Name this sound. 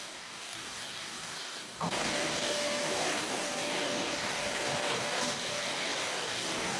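vacuum cleaner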